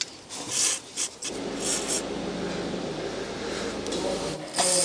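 Aerosol can of Svitol Professional Electric contact cleaner hissing in short spurts through its straw onto the power steering pressure sensor's electrical connector, with a few quick spurts about a second in and a longer spray near the end.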